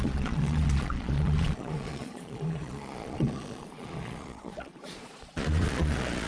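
Wind rumbling on the microphone aboard a kayak on open water, with a few small knocks and water slaps against the hull. About a second before the end the sound changes suddenly to a steady hiss.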